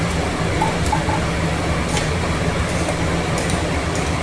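Steady hum and hiss, with a few faint clicks and scrapes of a spoon against a steel tumbler as ginger-garlic paste is scooped out into a pressure cooker.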